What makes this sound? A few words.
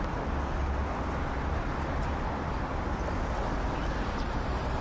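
traffic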